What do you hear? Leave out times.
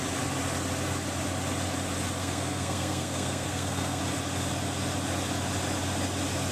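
Truck-mounted borewell drilling rig running loud and steady while drilling, a dense mechanical din over the low hum of its engine.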